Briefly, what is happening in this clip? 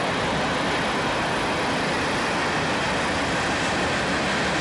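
Freight train rolling past at speed, the wheels of its cars running steadily and loudly on the rails.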